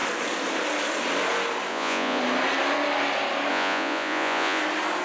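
Several dirt-track race trucks racing in a pack, their engines running loud, with pitches that overlap and rise and fall as the drivers get on and off the throttle through the turn.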